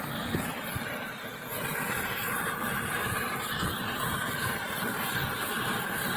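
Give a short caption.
Propane roofing torch burning steadily, its flame heating the seam of a torch-on bitumen waterproofing membrane.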